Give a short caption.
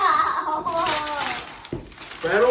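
Children's high-pitched voices and laughter, with wrapping paper rustling and tearing as it is pulled off a gift box.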